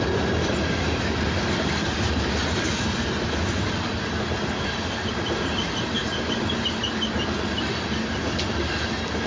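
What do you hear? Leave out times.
Loaded coal hopper cars rolling past, steel wheels clacking over rail joints above a steady rumble.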